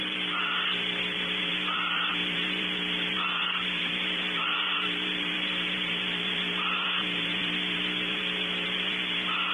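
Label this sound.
barn owl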